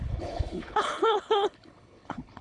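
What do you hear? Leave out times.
Water splashing as a swimmer dives in head-first and swims a few strokes in a lake.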